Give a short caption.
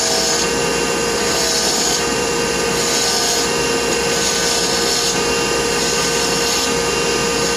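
Wood lathe spinning at about 3,000 RPM with a dust collector running, as a roughing gouge cuts a square Bubinga pen blank round.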